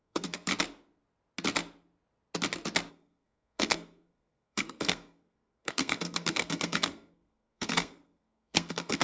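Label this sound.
telegraph key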